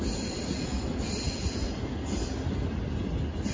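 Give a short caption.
Train running on the rails with a steady low rumble.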